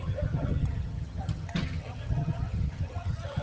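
Players' voices calling out across a football pitch, distant and indistinct, over a low rumble, with a sharp knock about one and a half seconds in.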